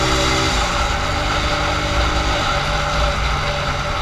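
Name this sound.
motorcycle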